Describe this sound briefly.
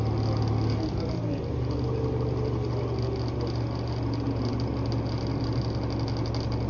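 Cummins ISL9 diesel engine of a New Flyer Xcelsior XD40 city bus idling.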